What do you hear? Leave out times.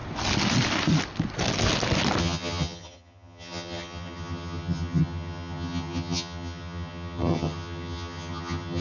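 Thin black plastic bag wrapping crinkling and rustling as it is handled and pulled open.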